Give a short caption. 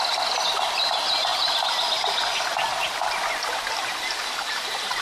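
Forest ambience of many small birds chirping and calling, over a soft background hiss.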